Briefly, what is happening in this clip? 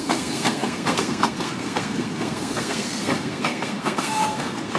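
Freight train of hopper cars rolling past, with steady wheel noise and the clatter of wheels over rail joints.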